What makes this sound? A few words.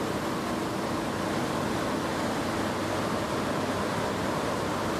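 power station machinery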